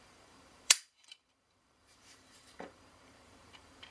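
Ruger 22/45 Lite dry-firing as a trigger gauge pulls the trigger through its break: one sharp click as the hammer falls about a second in, then a softer knock about two seconds later. The trigger, with its sear and trigger bar polished, breaks at about three and a half pounds.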